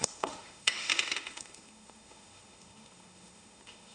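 Metal fork and knife clinking and scraping on ceramic plates while a waffle is cut: three sharp clinks and a short scrape in the first second and a half.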